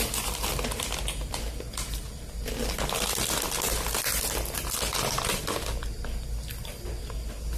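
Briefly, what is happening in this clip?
Small plastic chip packet crinkling in the hands as it is tipped up and shaken to empty the last chips into the mouth.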